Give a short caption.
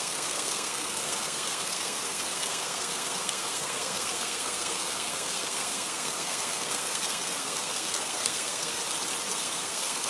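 Steady rain falling, an even continuous wash with no breaks or changes.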